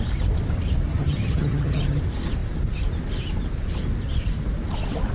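Birds chirping in short, repeated calls, over a steady low rumble.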